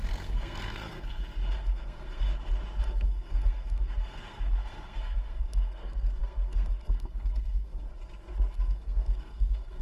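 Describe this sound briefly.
Trail dirt bike's engine running while riding over rough ground, its pitch rising and falling, under a heavy, unsteady low rumble.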